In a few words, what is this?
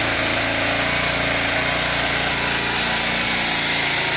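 motorcycle engine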